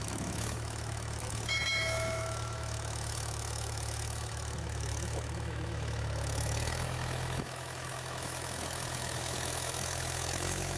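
Mahindra 575 DI tractor's four-cylinder diesel engine running steadily under load while pulling a heavily loaded trolley, its note changing about seven seconds in. A short bell-like chime rings about two seconds in.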